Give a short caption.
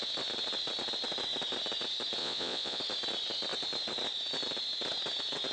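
Fireworks going off.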